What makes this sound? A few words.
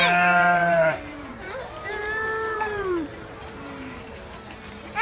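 livestock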